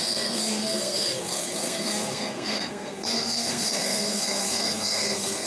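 A hand rubbing and sliding over stacked playing cards, the card faces scraping against each other and the carpet in a soft, repeated rustle, with a short lull about halfway through.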